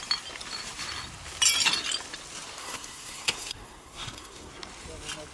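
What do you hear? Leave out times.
Litter being gathered into plastic rubbish bags: glass bottles and other rubbish clinking against each other in irregular sharp knocks.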